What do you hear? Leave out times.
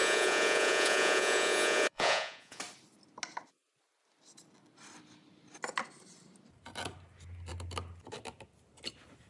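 Sliding table saw running with a steady whine while a square wooden post is pushed through it for shallow crosscuts, heard in three stretches that start and stop abruptly. Between them, sharp knocks and clatter of wood being handled on the saw table.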